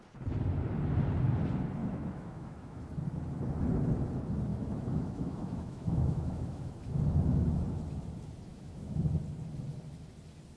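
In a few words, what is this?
thunderstorm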